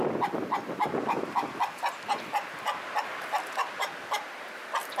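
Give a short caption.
Nagoya Cochin hens cackling, a hen's egg-laying cackle taken up by the flock in a chain.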